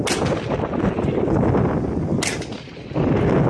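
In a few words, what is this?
rifle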